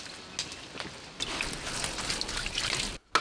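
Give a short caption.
A run of short cracking, crunching and scraping handwork sounds: a shovel working clay soil and a knife carving a birch stick. It ends with a wood fire crackling in a clay fireplace over a low steady rumble.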